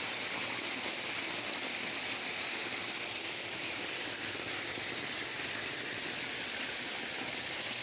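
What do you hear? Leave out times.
Steady rush of water, falling into a koi pond and circulating through a pool, with a low steady hum beneath it.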